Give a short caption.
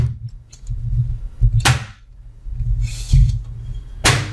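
Plastic front panel of a desktop computer case being pressed onto the chassis around the optical drive bay: about four sharp plastic clicks and knocks, with softer scraping and rubbing between them over a low handling rumble.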